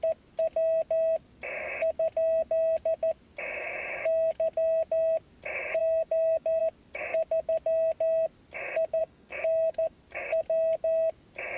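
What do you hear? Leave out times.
Slow Morse code from a Yaesu FT-817D transceiver: a single steady tone of about 600 Hz keyed in short and long dots and dashes. Bursts of hiss come along with some of the longer tones.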